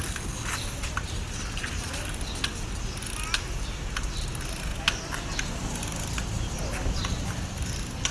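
Child's small bicycle with training wheels rolling slowly over rough concrete: a steady low rumble with scattered light clicks and ticks.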